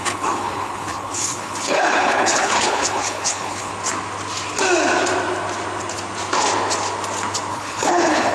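Tennis ball struck hard by a racket in a rally, in an echoing indoor tennis hall: four sharp pops a second and a half to three seconds apart, each ringing on in the hall, with fainter ticks in between.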